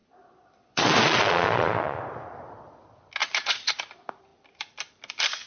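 A single shot from a Type 99 Arisaka bolt-action rifle in 7.7 mm Japanese about a second in, its report dying away over about two seconds. It is followed by a quick run of sharp metallic clacks as the bolt is worked to eject the case and chamber the next round.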